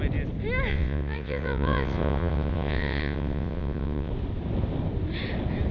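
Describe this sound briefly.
Rushing air buffeting the camera microphone in flight under a tandem paraglider, a steady low rumble.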